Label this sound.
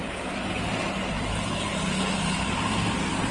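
truck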